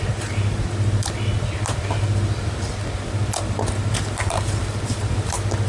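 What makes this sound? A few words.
slime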